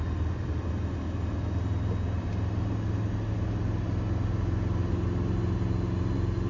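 Mercedes-Benz T1 310 van's engine running steadily at cruising speed, heard from inside the cab as a low, even drone.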